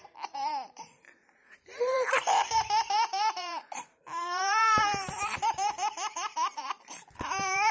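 A little boy laughing in high-pitched bursts of quick ha-ha-ha, with short pauses between the bursts.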